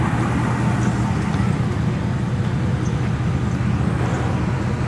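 Steady engine and road noise of a car on the move: a constant low hum that holds the same pitch throughout.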